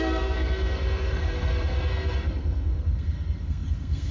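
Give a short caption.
Norfolk Southern diesel freight locomotives sounding their air horns.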